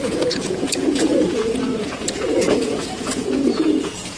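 Domestic pigeons cooing, a continuous low warbling, with scattered sharp clicks and one louder knock a little past halfway through.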